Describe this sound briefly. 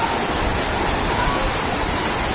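Floodwater rushing down a street in a fast torrent: a steady, even rushing noise.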